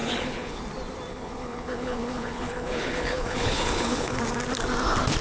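Honeybee colony buzzing on the combs of an opened hive, a steady low hum. A single sharp click about four and a half seconds in.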